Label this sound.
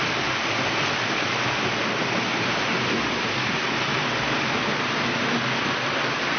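model train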